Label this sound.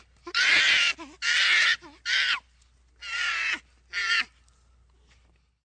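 animal call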